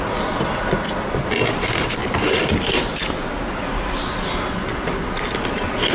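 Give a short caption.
Small metal clicks and scrapes as thin steel brake pad abutment clips are handled and snapped onto a cast-iron brake caliper bracket. The clicks come in two clusters.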